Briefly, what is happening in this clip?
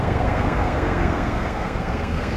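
Road traffic heard from a moving vehicle on a busy city road: a steady rush of engines and tyres that slowly grows softer.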